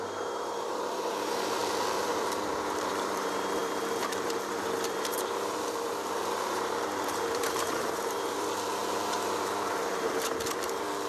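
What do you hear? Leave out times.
Hoover WindTunnel upright vacuum cleaner running steadily on carpet, its motor humming with a constant hiss, while the brushroll chews through a big pile of fluff with scattered crackles and sharp ticks as debris is pulled in.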